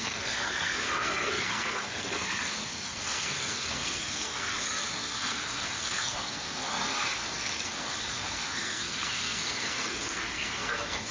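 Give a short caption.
Hard, narrow water jet from a garden-hose nozzle hissing as it blasts caked grass off the underside of a lawnmower deck, with spray and splashing off the deck and blade.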